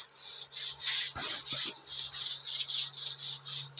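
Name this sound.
scrub brush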